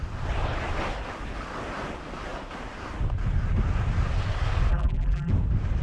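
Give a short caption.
Skis hissing over snow in repeated surges, under heavy wind buffeting on the camera microphone.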